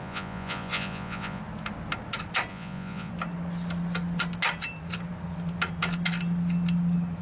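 Screwdriver tapping the star-wheel adjuster of a 2002 Chevrolet TrailBlazer's rear drum-in-hat parking brake through the rotor: a string of irregular sharp metallic clicks, roughly two a second, as the shoes are backed off notch by notch to relieve drag. A steady low hum runs underneath and grows louder about three seconds in.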